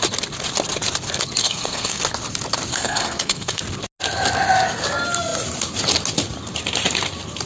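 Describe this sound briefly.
Dry coconut-palm fronds crackling and rustling as the stiff leaflets are woven and handled, a run of many small sharp cracks.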